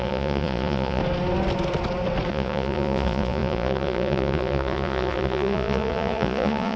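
RC boat's motor running at speed, with water rushing and splashing against the hull. The motor's pitch stays mostly level, then rises about five and a half seconds in.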